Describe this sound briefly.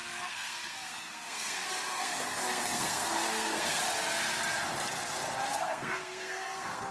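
BMW E30 rally car engine at full throttle, revving up through the gears.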